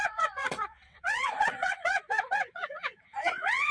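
High-pitched laughter in quick repeated bursts, with two short pauses.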